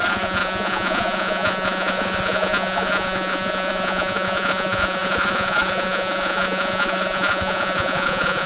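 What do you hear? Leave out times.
Ares Shadow 240 drone's motors and propellers buzzing steadily and loudly through its onboard camera's microphone, with a whine whose pitch drifts slowly up and down as the throttle changes.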